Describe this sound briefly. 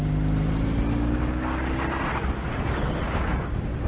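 1985 Honda V65 Sabre's liquid-cooled V4 engine running under way.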